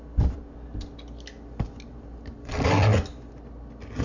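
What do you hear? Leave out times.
Cardboard shipping case being cut open and unpacked: a box cutter slicing through the tape and cardboard flaps scraping and rustling in several rushes, with scattered clicks and knocks from handling.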